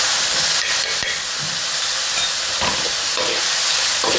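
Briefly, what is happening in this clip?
Sliced meat stir-frying in a steel wok: a steady sizzle, with a metal spatula scraping and clacking against the pan.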